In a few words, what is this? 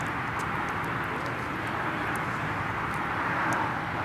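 street ambience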